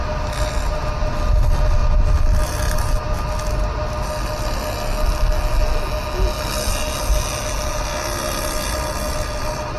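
A 200 W pulsed laser cleaning machine is stripping the surface of a wooden chair back. It makes a high hiss that comes and goes as the beam scans, over a steady electrical hum. A low rumble on the microphone is loudest about one and a half seconds in.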